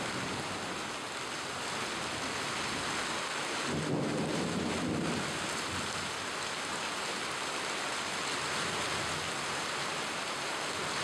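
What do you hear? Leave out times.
Heavy rain falling steadily through a thunderstorm, with claps of thunder.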